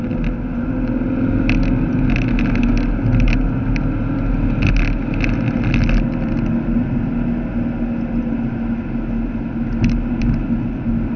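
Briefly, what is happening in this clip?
Vauxhall Astra VXR's turbocharged 2.0-litre four-cylinder engine holding a steady note at speed, heard from inside the cabin along with road and wind rumble.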